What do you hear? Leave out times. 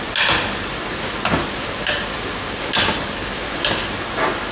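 Wooden chopsticks clicking and knocking against the sides of an aluminium steamer pot while fluffing steamed pandan sticky rice: about eight sharp, irregular clicks.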